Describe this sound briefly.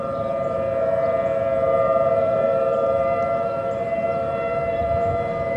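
Several outdoor warning sirens sounding together at full speed in a test, chiefly a Federal Signal Model 5 and a Federal Signal Thunderbolt.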